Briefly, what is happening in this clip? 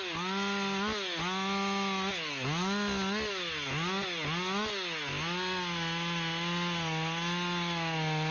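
Two-stroke chainsaw cutting through a fallen tree trunk.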